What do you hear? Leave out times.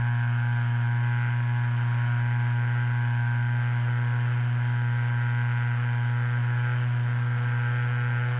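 Electric motor and propeller of a Reely Phönix RC plane running steadily in flight, heard from the camera mounted in its cockpit.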